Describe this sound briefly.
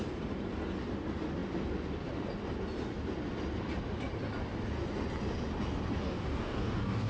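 Freight train cars rolling past on the rails: a steady rumble with faint clicks from the wheels.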